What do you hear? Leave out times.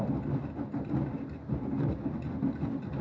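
Beko WTK104121W front-loading washing machine on its main wash: the motor hums steadily as the drum turns, tumbling wet towels through sudsy water with an uneven sloshing rumble.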